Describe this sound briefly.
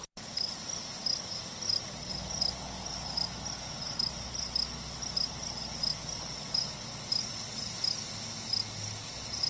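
Cricket chirping.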